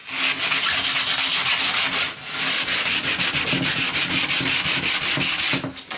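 A sheet of sandpaper rubbed by hand over the old varnished wooden panel of a cupboard door, in quick back-and-forth strokes, several a second. There is a short pause about two seconds in, and it stops about five and a half seconds in.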